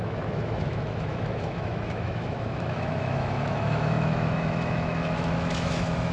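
Side-by-side UTV driving across a grass field: the engine runs steadily under spread tyre and wind noise, and the engine note rises a little about halfway through.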